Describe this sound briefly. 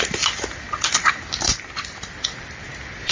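Clear plastic wrap being pulled and peeled off a new clamp meter.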